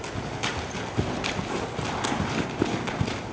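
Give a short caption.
A horse's hoofbeats on a soft arena surface: a steady rhythm of dull thuds with a few sharper knocks.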